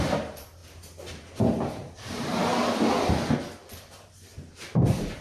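Tapepro compound applicator tube with a CF-75 corner finisher head knocking into a drywall internal corner and scraping along the joint. There are two sharp knocks, about one and a half seconds in and near the end, each followed by a second or so of scraping.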